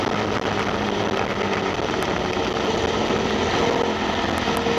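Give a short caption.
Onboard sound of a Formula Vee race car's air-cooled Volkswagen flat-four engine running hard. Its pitch climbs and drops back several times with gear changes and corners, over a steady rushing noise.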